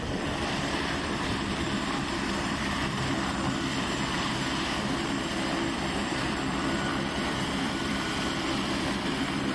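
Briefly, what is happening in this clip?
Single-engine turbine helicopter of the AS350/H125 type.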